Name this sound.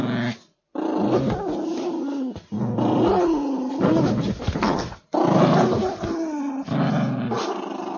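dog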